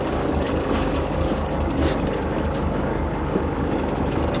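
Boat engine running steadily at low speed, an even pulsing rumble.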